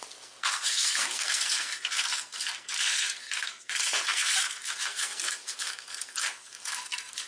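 Plastic Tyco slot car track sections being slid over a tile floor and pressed together at their joints: repeated scraping and clattering of hard plastic with sharp clicks, starting about half a second in.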